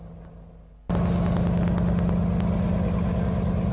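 Passenger ferry's engines running with a steady drone, then suddenly much louder about a second in as the ferry powers away from the berth and turns onto the river.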